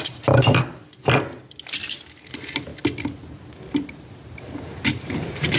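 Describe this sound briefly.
Irregular clicks, scrapes and metallic rattling from hand work with a screwdriver at an electrical outlet box, with tools, screws and wires handled in gloved hands.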